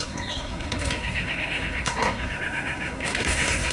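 Birds chattering in two rapid, evenly pulsed trills, with a few sharp clicks between them. Right at the end comes a sulphur-crested cockatoo's wingbeats as it flaps in close.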